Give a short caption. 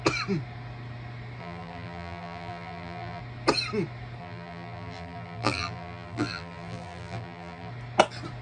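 A person coughing again and again after hits from a bong, the smoke setting off the coughs.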